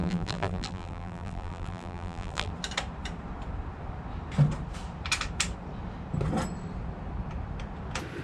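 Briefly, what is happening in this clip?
Scattered light clicks and knocks of plastic and metal parts being handled and fitted as the Stihl HLA 65 pole hedge trimmer's cutting head is lined up on its shaft.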